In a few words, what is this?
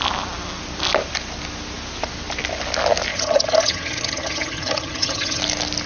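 liquid pouring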